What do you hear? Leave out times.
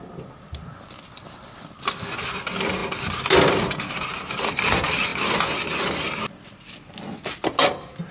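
Metal clinks and clatter of cooking gear being handled at a gas grill, a few sharp knocks among them.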